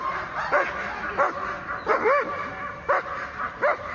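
A dog barking over and over in a steady string, about one and a half barks a second.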